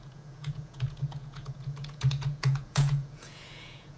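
Typing on a computer keyboard: an irregular run of key clicks that thins out about three seconds in.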